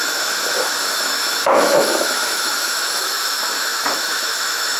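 Pot of peas boiling under a glass lid, giving a steady hiss, with one sharp knock about one and a half seconds in and a fainter one later.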